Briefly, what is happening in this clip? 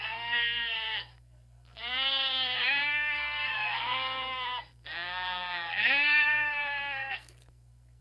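A flock of sheep bleating, several long calls overlapping at once, in three stretches separated by short pauses.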